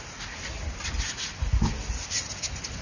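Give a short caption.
Palms rolling a rope of tapioca-starch dough on a floured wooden cutting board: soft, repeated rubbing and scuffing strokes.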